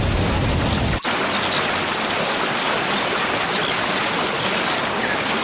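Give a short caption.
Waterfall pouring into a pool: a steady rush of falling water, with faint bird chirps here and there.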